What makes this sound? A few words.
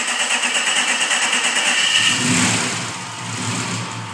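car engine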